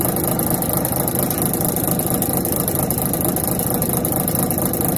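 Car engine idling while stopped, heard from inside the cabin as a steady low hum.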